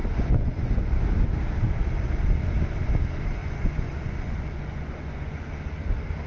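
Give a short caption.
Railway ballast regulator working on the track: its engine and ballast-sweeping make a steady noise that grows slightly fainter as the machine moves away, with wind buffeting the microphone.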